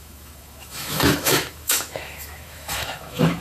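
Handling noise: a few sharp knocks and clicks with soft rustling, starting about half a second in, as objects are moved by hand and the camera view shifts.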